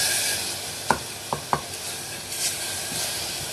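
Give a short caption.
Chopped onions frying in oil in an aluminium pressure cooker, sizzling steadily while a spatula stirs them.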